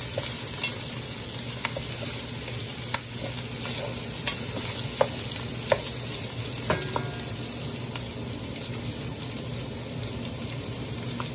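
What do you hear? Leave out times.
Chopped pork and onions sizzling steadily as they fry in a metal pot.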